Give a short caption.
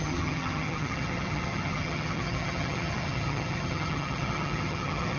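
Concrete mixer truck's diesel engine running at raised revs while the drum turns.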